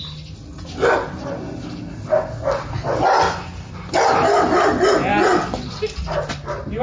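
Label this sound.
dog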